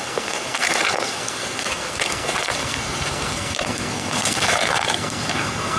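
Dry tamarind pods being handled, their brittle shells cracking and clicking against each other in short clusters of sharp crackles, over a steady background hiss.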